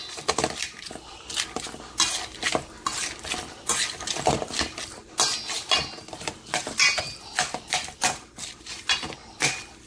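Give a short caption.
Wire potato masher mashing baked sweet potatoes in a stainless steel mixing bowl.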